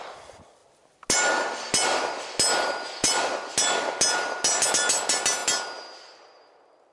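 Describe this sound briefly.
Glock pistol firing at steel targets: several spaced shots.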